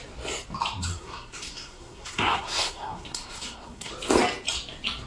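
Someone eating noisily from a bowl with chopsticks: a series of wet slurps and chewing sounds, with chopsticks knocking against the bowl.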